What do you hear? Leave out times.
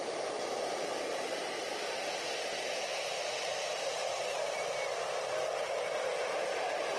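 Steady outdoor ambient noise: a constant rushing hiss with faint crowd chatter beneath it, with no distinct events.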